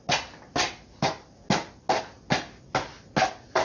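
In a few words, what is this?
tissue box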